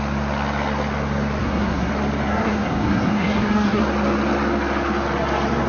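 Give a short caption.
Race convoy cars driving past at low speed, engines running with a steady droning hum and car horns tooting.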